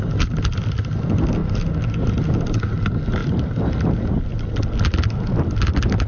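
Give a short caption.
Voodoo Bizango hardtail mountain bike riding down a loose gravel trail: a steady rumble of tyres over dirt and stones, with many sharp clicks and rattles from the bike and wind buffeting the microphone.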